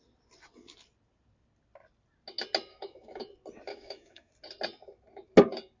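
Socket wrench clicking and small metal tool taps at a lawn mower engine's spark plug as the plug is being removed, followed by one sharp metallic knock near the end.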